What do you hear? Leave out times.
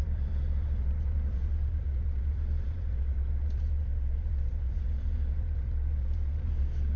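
Heavy truck diesel engine running steadily, low and even.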